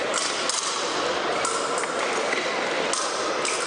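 Sharp metallic clinks of épée blades meeting, about half a dozen scattered over four seconds, over the steady din of a large fencing hall with voices.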